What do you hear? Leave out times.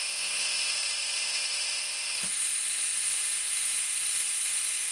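High-voltage electric arc buzzing loudly and steadily at an electrode beside magnesium shavings.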